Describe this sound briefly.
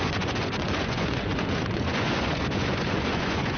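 High wind, sustained over 100 km/h, blasting across a phone's microphone: a loud, steady rush of noise with a heavy low rumble and no let-up.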